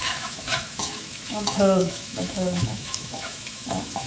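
Minced garlic sizzling in hot cooking oil in a metal wok, stirred with chopsticks that click and scrape against the pan, the garlic frying until just golden.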